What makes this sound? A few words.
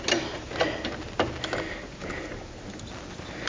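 borescope cable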